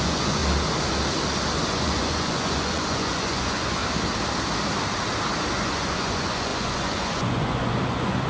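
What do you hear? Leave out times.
Trains running across a steel railway bridge.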